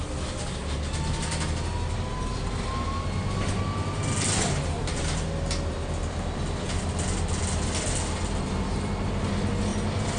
Hampton Rd, South Fremantle WA, Australia - Bus To Fremantle
Taking a bus to Fremantle. The bus model was a Mercedes-Benz O405NH. Recorded on a Zoom h2n, MS mode.